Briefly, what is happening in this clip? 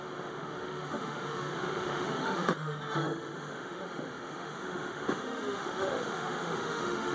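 A backhoe's engine running steadily under washing surf and indistinct chatter of onlookers.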